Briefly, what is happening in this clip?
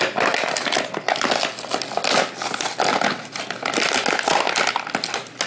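Clear plastic blister packaging of a toy action figure crinkling and crackling irregularly as hands pry it open.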